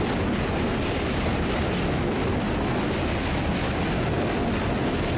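R188 subway train running along the track: a steady, loud rumble and rush of wheels on rail.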